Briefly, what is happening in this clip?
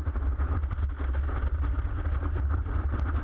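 Continuous rush and splash of seawater around a surfboard riding through whitewater, heard muffled through a camera on the board's nose, with a heavy low rumble of water and wind buffeting the camera.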